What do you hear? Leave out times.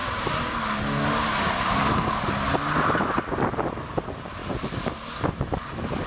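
Toyota GT86's flat-four engine revving up and down as the car spins its rear tyres through donuts on wet tarmac, with loud tyre noise over the engine.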